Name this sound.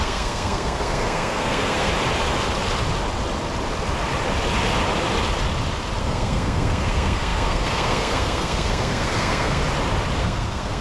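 lake waves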